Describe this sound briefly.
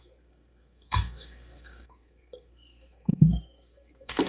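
Close-up mouth sounds of a person chewing toasted bread.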